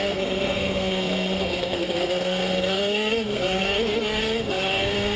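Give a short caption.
Racing kart's engine heard close up from on board, revving up along the straights and dropping in pitch into the corners, over and over as the kart laps.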